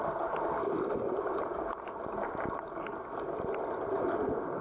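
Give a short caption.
Underwater sound picked up by a camera swimming among dolphins: a steady muffled rush of water with scattered sharp clicks.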